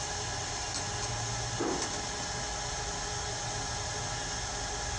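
A laptop motherboard being set into the metal board clamps of a BGA rework station: a sharp click about half a second in and a short knock about a second later, over a steady hum and hiss.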